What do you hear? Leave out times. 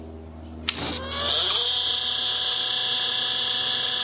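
Leaf blower serving as the air starter of a homebuilt turbojet.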